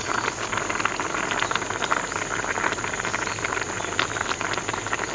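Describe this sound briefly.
Kimchi hot pot simmering in a gold-coloured aluminium pot on a camp stove.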